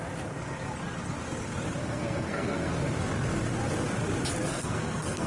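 A motor vehicle engine running nearby, a steady low rumble that swells slightly in the middle, with faint voices in the background.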